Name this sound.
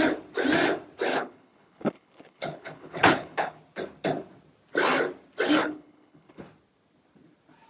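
construction work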